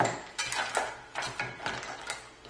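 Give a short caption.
King crab leg shells being cracked and snapped apart, a long run of sharp, irregular cracks and clicks.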